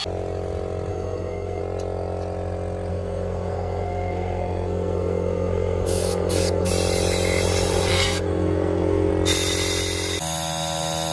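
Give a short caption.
A machine running steadily with a buzzing hum.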